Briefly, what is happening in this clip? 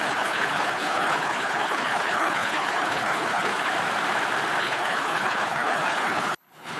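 Small creek waterfalls rushing steadily over rock ledges.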